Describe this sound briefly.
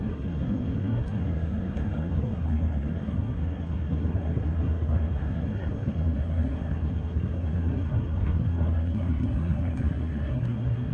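Steady running noise inside a Sanyo Shinkansen bullet train car at speed: a low rumble with a faint whine over it.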